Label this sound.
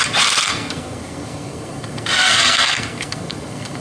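power tool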